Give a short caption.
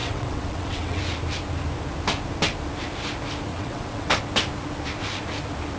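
Juggling balls slapping into the hands as they are caught: a run of soft smacks.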